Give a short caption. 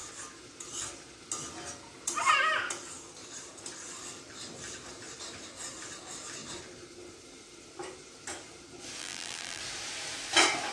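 Food frying in hot oil in a kadai on a gas stove.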